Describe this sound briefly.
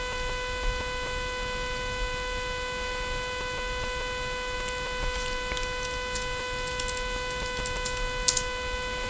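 Steady electrical hum and whine in the recording.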